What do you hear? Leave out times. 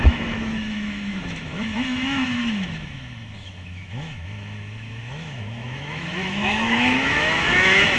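Motorcycle engines heard from the bike itself. First a Honda sport bike revs up and drops back several times through the gears.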